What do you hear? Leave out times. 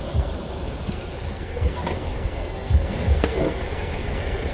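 Chicken drumsticks sizzling in garlic sauce in a wok, with metal tongs clicking now and then against the wok and a metal tray as the pieces are lifted out.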